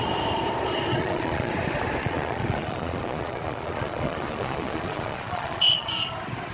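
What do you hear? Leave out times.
A group of motorcycles riding together, their engines running steadily under road noise.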